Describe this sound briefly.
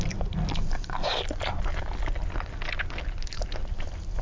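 Close-miked eating sounds: biting and chewing grilled eel and thick spicy noodles, with many short wet clicks of chewing and noodles slurped in now and then.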